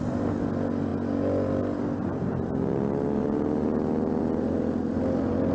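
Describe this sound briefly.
Motorcycle engine running under way, heard from on board over a steady rush of wind and road noise; the engine note rises and falls gently as the speed changes.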